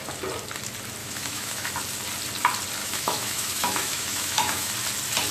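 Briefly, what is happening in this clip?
Carrot strips and diced green capsicum frying in hot oil in a metal pan, a steady sizzle, with scattered clicks and scrapes of a plastic spoon stirring them against the pan.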